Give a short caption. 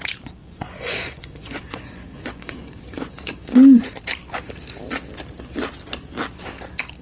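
Close-up eating sounds of thin stir-fried egg noodles: wet chewing and many small mouth clicks as the noodles are slurped in from chopsticks.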